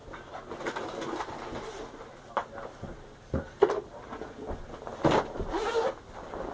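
Clothing and a cloth bag rustling as they are handled and taken off, with several sharp knocks and bumps, the loudest about three and a half seconds in.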